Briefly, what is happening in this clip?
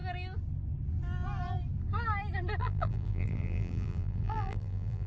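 Steady low road and engine rumble inside a moving car's cabin, with short, high-pitched voice sounds from a young child breaking in now and then.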